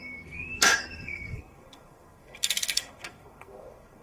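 A hammer blow on the engine block, with a metallic ring, about half a second in. Then, near the middle, a short run of rapid clicks from the ratchet handle turning a stud extractor, working a seized head stud out of the alloy block.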